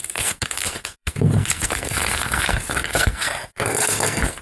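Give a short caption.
Plastic wrapping crinkling and tearing in irregular bursts as parts are unwrapped by hand, with a few short clicks.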